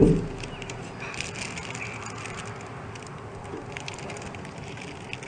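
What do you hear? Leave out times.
Soft crinkling and rustling of plastic cookie wrappers being handled and opened, with scattered faint clicks.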